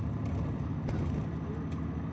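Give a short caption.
Caterpillar C13 diesel of an MCI D4500CL coach running under way.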